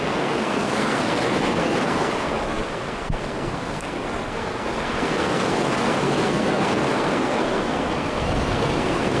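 Recorded ocean waves: surf washing in and out, swelling and easing over several seconds. A single short low thump about three seconds in.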